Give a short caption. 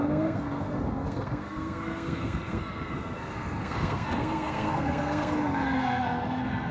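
Tuned 700 hp Nissan Skyline R32 GT-R engine revving hard, its pitch rising and falling again and again as the car drifts, with tyres skidding on wet tarmac.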